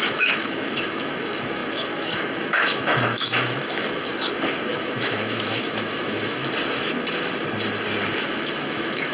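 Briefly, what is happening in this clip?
Eating sounds close to the microphone: wet mouth clicks and smacks while chewing. They come as scattered single clicks.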